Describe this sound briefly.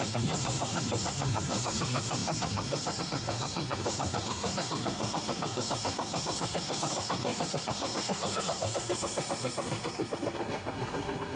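Miniature steam locomotive of the 15-inch-gauge Romney, Hythe and Dymchurch Railway passing close with its train of carriages, making a rapid, even rhythmic beat of chuffing and wheel clatter.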